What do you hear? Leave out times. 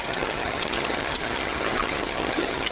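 Steady rain hiss with irregular sharp clicks scattered through it.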